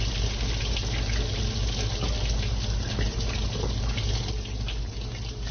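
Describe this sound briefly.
Battered swai fish fillets frying in hot oil in a stainless skillet: a steady sizzle with scattered crackles and pops, and now and then metal tongs clicking against the fish and pan.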